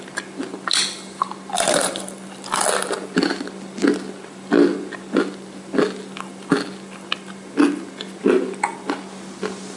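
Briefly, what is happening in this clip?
Crisp waffle cone being broken and bitten, close-miked.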